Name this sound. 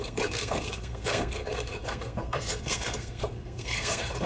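spatula scraping pan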